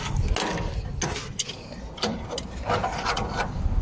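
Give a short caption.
A rubber radiator hose being worked on its pipe while a spring hose clamp is fitted.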